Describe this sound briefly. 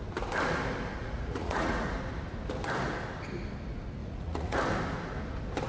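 Squash rally.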